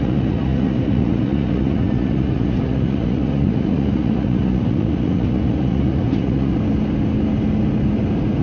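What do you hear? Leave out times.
Airliner cabin noise heard from a window seat on the approach: a loud, steady rumble of engines and airflow with a constant low hum.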